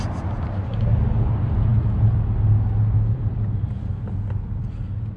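Low, steady rumble of motor traffic, like a vehicle running on a nearby road. It swells about one and a half to two and a half seconds in and then eases off.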